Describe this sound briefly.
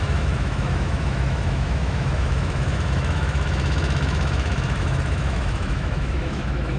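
Rental go-karts running slowly in a pit lane.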